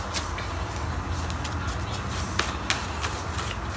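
Tarot cards being handled and shuffled by hand, scattered soft clicks and taps, over the steady low hum of a running fan.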